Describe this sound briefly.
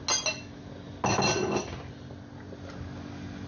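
A metal spoon knocking against a ceramic bowl as the last of the ground ogbono is tapped out into the pot.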